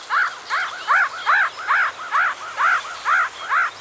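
Meerkat pup giving rapid, repeated begging calls, about two and a half short rising-and-falling squeaks a second, asking the foraging adults for food.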